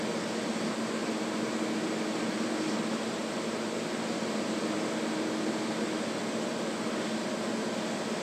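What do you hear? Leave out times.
Steady even hiss with a faint low hum: the turtle tank's water pump and filter running, keeping the water moving.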